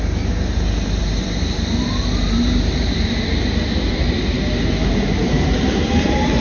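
London Underground S7 Stock train pulling away from the platform over a steady rumble, its traction motors starting a whine about one and a half seconds in that slowly rises in pitch as the train accelerates.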